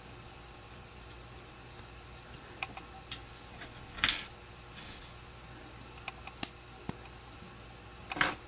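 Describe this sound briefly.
Small plastic Lego pieces being handled and pressed together: scattered sharp clicks and short scrapes.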